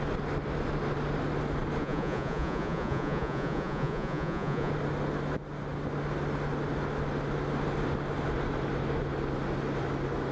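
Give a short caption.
Touring motorcycle cruising at steady highway speed: an even engine drone under a broad rush of wind noise.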